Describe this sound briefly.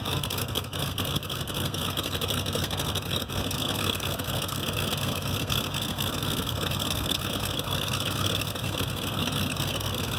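Douglas A-1 Skyraider's Wright R-3350 18-cylinder radial engine on a cold start.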